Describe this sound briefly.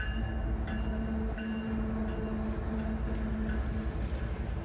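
Freight grain train of covered hopper cars passing close by at a grade crossing.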